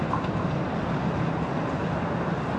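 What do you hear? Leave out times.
Tyne and Wear Metro Metrocar (Class 994) approaching and running into the station, its steady wheel-on-rail and traction noise growing gradually louder as it nears.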